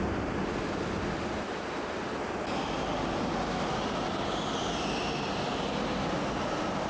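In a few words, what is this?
go-kart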